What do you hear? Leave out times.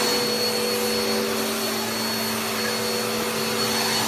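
Vacuum cleaner running steadily over carpet through its hose wand, with a steady high motor whine.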